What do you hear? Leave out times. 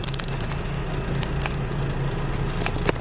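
Handling noise from a camera mount being adjusted and tightened: scattered clicks and rubbing, over a steady low motor hum.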